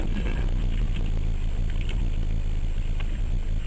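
A car driving on a rough gravel road, heard from inside the cabin: a loud, steady low rumble of engine and tyres.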